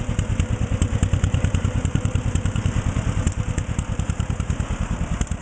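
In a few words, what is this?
tractor engine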